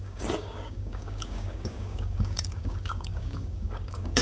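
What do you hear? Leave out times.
Eating by hand: chewing and mouth sounds, with fingers working rice against stainless-steel thali plates and scattered small clinks and knocks of steel dishes over a steady low hum.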